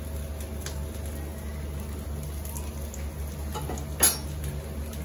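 A metal spatula making small taps and clicks on a frying pan of aloo tikki, with one sharp clink about three and a half seconds in, over a low steady hum.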